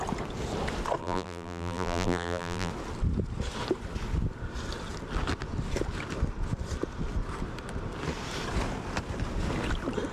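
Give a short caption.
Steady rush of wind buffeting the microphone over running water, with many small knocks and clicks scattered through it.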